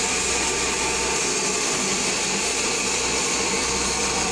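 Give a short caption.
Pulping machinery of a paper egg tray plant running steadily: electric motors, the pulp-pool stirrer's gear motor and pulp pumps giving a constant hum under a loud hiss.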